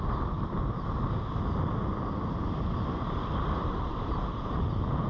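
Ocean surf breaking and washing up a sandy beach, a steady rushing noise, with wind buffeting the microphone and adding a low rumble.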